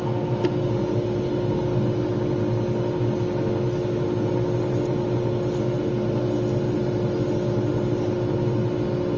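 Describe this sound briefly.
Lathe motor running steadily, spinning a resin pen blank during polishing: an even hum with a few steady tones.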